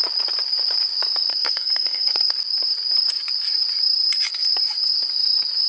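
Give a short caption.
Crickets trilling in one steady, unbroken high-pitched chorus, with light scattered clicks over it.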